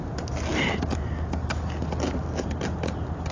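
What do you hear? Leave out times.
Fingers rubbing and picking at a thick glaze of freezing-rain ice on a car's door sill, with many small crackling clicks as bits of ice break off, over a steady low hum.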